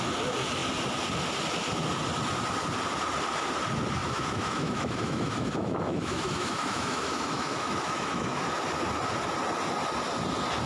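Typhoon wind blowing hard and buffeting the microphone, with storm waves breaking over a seawall. The noise is loud and unbroken, with a steady high whistle running through it.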